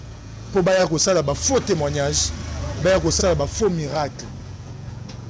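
A man talking, over a low steady rumble of passing road traffic.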